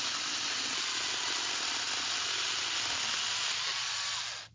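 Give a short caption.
Battery angle grinder converted to a chainsaw, its bar and chain running steadily while cutting through a small tree stump.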